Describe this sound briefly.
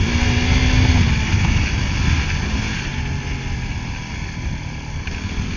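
Yamaha WR250R's 250 cc single-cylinder four-stroke engine revving and pulling through the gears while riding.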